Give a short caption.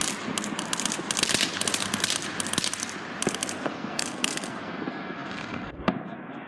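Consumer fireworks going off.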